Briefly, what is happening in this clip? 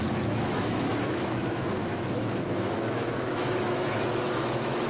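A field of dirt-track hobby stock race cars at full throttle on the green-flag start, many engines blending into one steady, loud drone.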